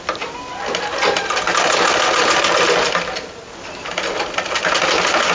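Black domestic sewing machine stitching a seam through cotton fabric, a rapid, even clatter of stitches. It sews in two runs with a brief stop about three and a half seconds in.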